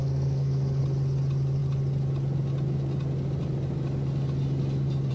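Small helicopter's engine and rotor running steadily on the ground before takeoff, heard inside the cabin as a loud, even hum with a strong low drone.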